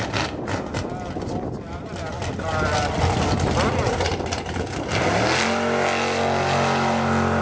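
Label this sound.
race car engine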